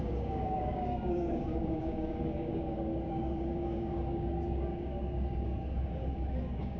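Delhi Metro train running along the track: a steady low rumble with humming tones over it, one tone slowly falling in pitch during the first half.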